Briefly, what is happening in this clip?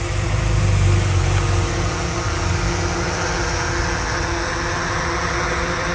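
Komatsu D20P crawler dozer's diesel engine running steadily as the machine works loose dirt with its blade.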